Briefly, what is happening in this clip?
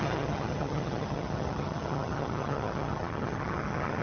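Ocean surf washing over the shallows at the waterline, right at the surface.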